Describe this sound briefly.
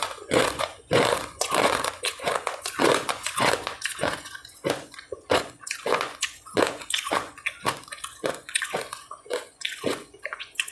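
Close-miked crunching and chewing of fried musur dal bori (sun-dried red-lentil dumplings) eaten with rice: many sharp, dry crunches in quick succession.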